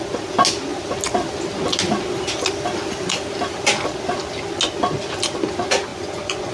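A person chewing a mouthful of food, faint and close, with irregular sharp wet mouth clicks and smacks about two a second.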